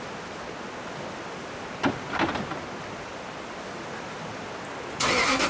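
Two sharp knocks about two seconds in. About five seconds in, a Toyota Land Cruiser 100 series' V8 engine is cranked and starts, then runs steadily.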